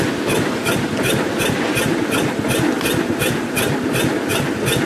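Hand-cranked bag broadcast spreader grinding steadily, its gears giving an even click about four times a second over a rasping rush of granular fertilizer.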